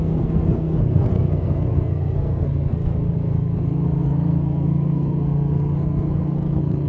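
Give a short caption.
1982 Moto Guzzi 850 Le Mans III's V-twin running under way through Lafranconi Riservato Competizioni exhausts and K&N cone filters, with wind noise and valvetrain sound, heard through a cotton-wrapped microphone in the rider's jacket pocket.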